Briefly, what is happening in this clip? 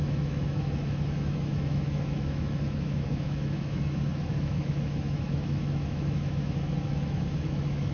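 Steady cabin noise inside a Boeing 777-300ER climbing out after takeoff: its two GE90-115B turbofans at climb power and the rush of air past the fuselage, a loud even drone with a strong low hum.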